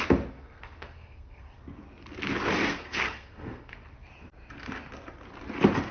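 Gift wrapping paper being ripped and rustled off a cardboard toy box in several bursts, with a couple of sharp knocks of the box, the loudest about five and a half seconds in.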